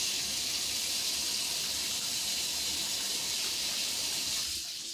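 Water running in a steady, even rush that tapers off and stops shortly before the end.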